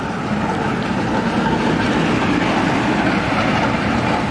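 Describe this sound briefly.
Rosalia Indah intercity coach's diesel engine and tyres passing close by without stopping.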